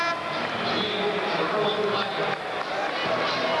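Arena horn at the scorer's table, a steady held tone that cuts off about a third of a second in, signalling a substitution. After it comes the steady noise of the arena crowd.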